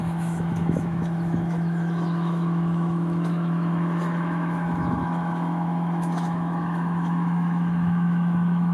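A boat engine running steadily: a constant low drone with overtones that grows a little louder over the last few seconds.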